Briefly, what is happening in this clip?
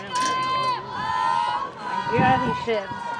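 Several high-pitched young female voices yelling a cheer, many of the calls drawn out long and overlapping, as a softball team cheers on its batter.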